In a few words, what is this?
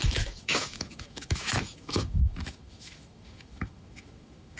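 card pack wrapper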